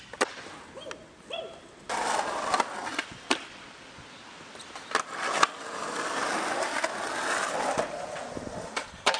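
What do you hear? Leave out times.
Skateboard wheels rolling over asphalt, broken by many sharp pops and clacks as the board snaps off the tail and lands from tricks.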